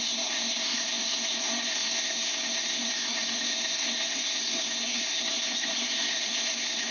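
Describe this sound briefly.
Small benchtop band saw starting up and running steadily, its narrow blade cutting through a wooden board along a curved line.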